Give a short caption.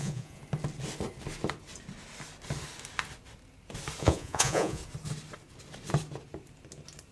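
Opening tools and gloved hands working an iPhone 12 Pro's display free, cutting and prying through the adhesive that holds the screen: irregular small clicks, scrapes and taps on glass and metal, with a few louder knocks.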